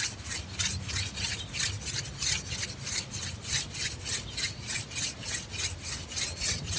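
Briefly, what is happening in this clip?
Hand-drill friction fire: a mullein spindle twirled back and forth between the palms, grinding into a yucca hearth board.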